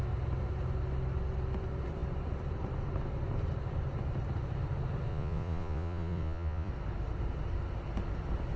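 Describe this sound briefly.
Double-decker bus running, heard from on board: a continuous low rumble of engine and road.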